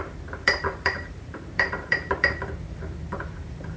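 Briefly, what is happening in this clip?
Spoon stirring softened white chocolate and milk in a small glass bowl, clinking against the glass over and over in irregular clusters of quick taps, each with a short ring.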